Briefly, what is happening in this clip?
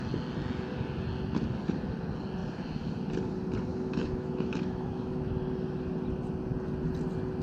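A steady engine drone.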